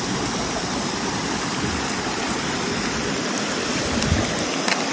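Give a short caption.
Muddy storm runoff rushing steadily down a small woodland stream channel, its flow swollen by hurricane rain.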